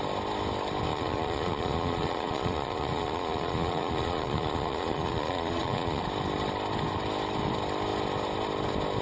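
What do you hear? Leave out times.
Honda CRF450R dirt bike's single-cylinder four-stroke engine running hard under way, heard close up from the swingarm.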